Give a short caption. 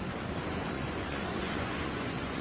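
A river in flood, its fast water rushing in a steady, even noise with no breaks.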